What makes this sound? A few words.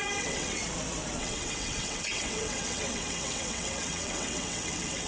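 car horn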